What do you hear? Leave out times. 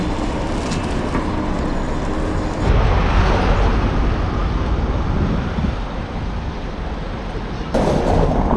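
Wind buffeting a bicycle's handlebar-mounted camera microphone while riding through city streets, mixed with traffic and road noise.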